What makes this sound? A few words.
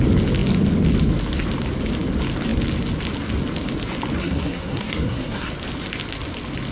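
rumble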